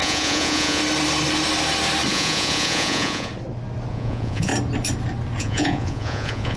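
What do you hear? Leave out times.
Portable electric winch motor running under load as it pulls a car that won't run up onto a trailer.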